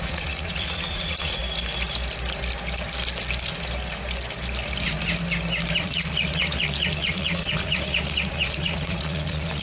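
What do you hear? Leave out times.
Steady trickling of water over a low hum.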